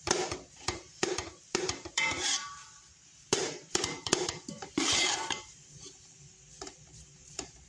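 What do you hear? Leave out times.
Metal spoon scraping and knocking against a steel pot while stirring crumbly semolina halwa.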